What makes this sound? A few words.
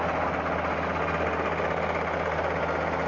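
excavator engine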